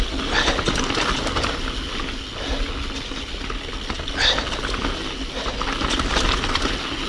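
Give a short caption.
Mountain bike riding fast down a dirt singletrack: steady rumble and rattle of the tyres and bike over the trail, with wind buffeting the action-camera microphone.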